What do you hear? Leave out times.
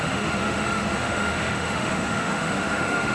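Bell 412EPI helicopter running.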